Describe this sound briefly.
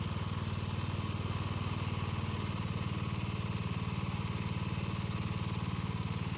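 Bolens G-14 lawn tractor's engine running steadily while the tractor pushes an old grill with its front blade.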